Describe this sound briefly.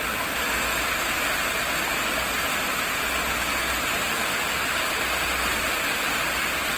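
Running water: a steady, unbroken rush of flowing water like a stream or small cascade, with a low rumble coming and going underneath.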